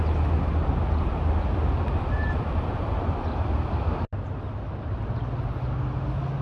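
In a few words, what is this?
vehicle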